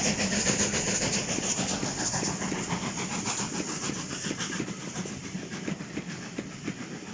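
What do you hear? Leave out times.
Steam locomotive working a train of passenger coaches passes close by and draws away. The chuffing exhaust and the clatter of the coaches on the rails fade steadily as it recedes.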